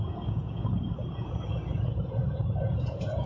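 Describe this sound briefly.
Steady low rumble of a vehicle's engine and tyres on the road, heard from inside the cab while driving at speed, with occasional light clicks and rattles.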